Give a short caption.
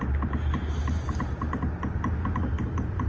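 Upturned magenta ink bottle draining into the ink tank of an HP Smart Tank 515 printer.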